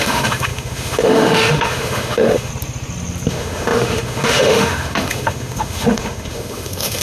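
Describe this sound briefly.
A thick curry bubbling in a pot as prawns are added, with a few sharp knocks of a utensil against the pot.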